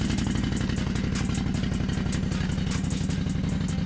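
Can-Am ATV engine running steadily under load while its buried front wheel churns in deep mud, with scattered sharp ticks over the engine note.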